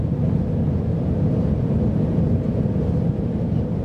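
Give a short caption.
Steady low rumble and hum inside the cabin of an Airbus A380 rolling out on the runway after landing.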